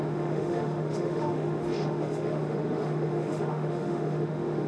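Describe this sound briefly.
Airliner cabin noise as the aircraft moves on the ground: a loud, steady drone of engines and cabin air with two steady low hums.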